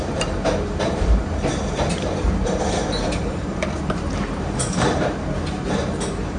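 Wooden serving tongs clicking and tapping against plates and serving bowls, with many small knocks spread through, over a steady low hum of room ambience.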